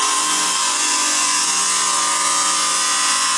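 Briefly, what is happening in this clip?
Hammer union grinder at work: two motor-driven grinding discs square up the wings of a hammer union wing nut while a hydraulic motor turns the nut, making a steady motor hum under a hissing grind.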